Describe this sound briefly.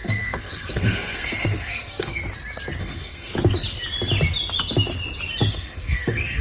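Dense chorus of songbirds chirping and trilling.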